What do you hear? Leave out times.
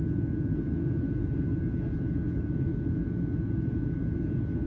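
Steady cabin noise inside a Boeing 737-800 in flight: the rumble of its CFM56 jet engines and rushing air.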